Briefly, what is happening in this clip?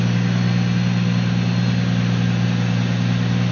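Boat engine running at a steady speed: a constant low drone with no change in pitch or level.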